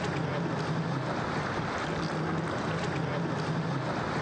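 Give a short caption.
Sea-Doo personal watercraft engine idling steadily as a low hum whose pitch shifts slightly.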